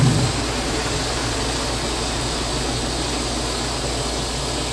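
Water from a garden hose nozzle running steadily into a plastic gallon jug, filling it.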